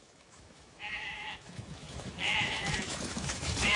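Zwartbles lambs bleating as they run in: three bleats, starting about a second in, halfway through and at the end.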